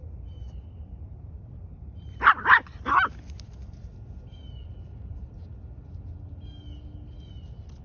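West Highland Terrier puppy giving three short, high barks in quick succession about two and a half seconds in.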